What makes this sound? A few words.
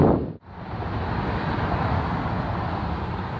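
jet engine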